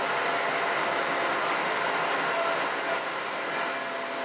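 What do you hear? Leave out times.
High-Z S-720/T CNC router spindle milling carbon-fibre sheet, a steady machining noise mixed with a vacuum cleaner running for dust extraction.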